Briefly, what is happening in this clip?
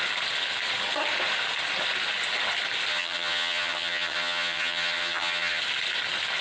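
Chicken pieces coated in chili powder and turmeric deep-frying in hot oil in an aluminium kadai: a steady sizzle with many small crackles.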